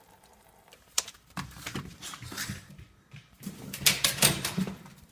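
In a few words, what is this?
footsteps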